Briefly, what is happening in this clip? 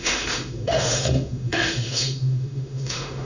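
Metal frosting spatula scraping cream cheese frosting and clinking against a dish.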